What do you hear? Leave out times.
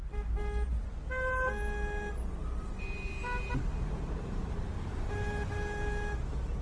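Congested city traffic: a steady engine rumble with many car horns honking one after another, short toots and longer blasts at different pitches, some overlapping.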